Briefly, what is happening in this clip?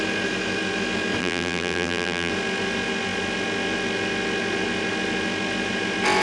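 Axminster wood lathe running with a steady motor hum.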